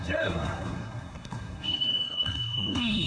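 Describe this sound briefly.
Basketball game in a gym hall: shouts from players and spectators, and a ball bouncing on the hardwood.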